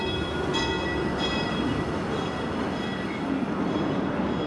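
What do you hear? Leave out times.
Disneyland Railroad steam locomotive crossing a steel truss bridge overhead.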